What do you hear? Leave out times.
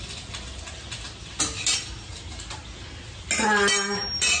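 Kitchen cookware clattering.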